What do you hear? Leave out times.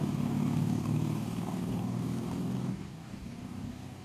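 Diesel engine of a Rosenbauer/Spartan Gladiator fire pumper running loud and steady.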